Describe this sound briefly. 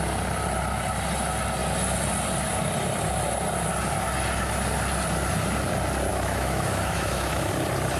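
Airbus H145 helicopter's twin turbines and main rotor running on the ground, a steady high turbine whine over the rotor noise.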